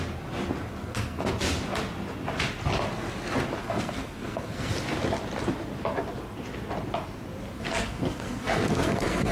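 Irregular small clicks, wet squelches and rustles of gloved hands squeezing liquid dye from a bowl and dabbing it onto tied cloth on a plastic sheet, with a longer rustling stretch near the end.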